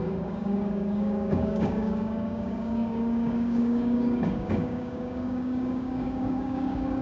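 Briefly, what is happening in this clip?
JR Central 211 series 5000 subseries electric train pulling away from a station.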